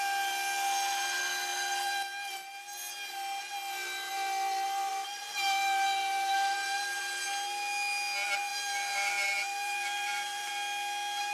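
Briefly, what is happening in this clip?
Router in a router table spinning a bearing-guided flush trim bit, a steady high whine, with the rasp of the bit cutting wood as a curved workpiece is trimmed flush to its template.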